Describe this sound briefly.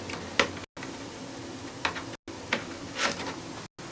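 Scattered light clicks and taps as a hamster moves a long chew across a wooden floor and into a cardboard box, the chew and its feet knocking against the floor and the cardboard.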